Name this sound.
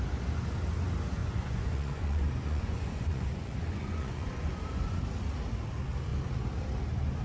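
van engine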